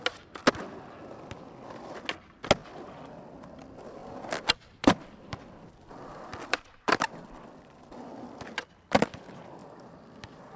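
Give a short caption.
Skateboard with titanium trucks rolling on asphalt, with the steady rumble of the wheels broken by sharp cracks of the tail popping and the board landing during flip tricks.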